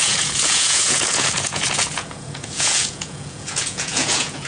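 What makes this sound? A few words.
salt pouring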